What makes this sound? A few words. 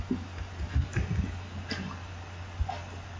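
computer mouse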